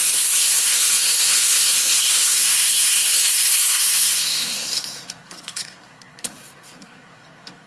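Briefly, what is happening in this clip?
Angle grinder grinding a steel blade. It runs in three long passes, its pitch wavering with the load, and each pass ends with the motor winding down. In the gaps, light clicks and knocks come from the clamps holding the blade being shifted.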